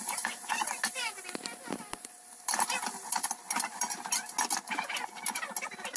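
Metal slotted spatula scraping and clicking irregularly against a stainless steel pressure-cooker inner pot as chopped vegetables are stirred while sautéing.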